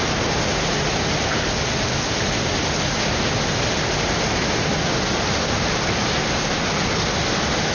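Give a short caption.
Heavy rain pouring down steadily on roofs, aviary mesh and garden plants, with water running off the roof edges. A few brief bird chirps break through.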